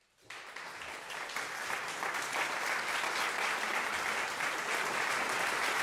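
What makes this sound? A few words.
audience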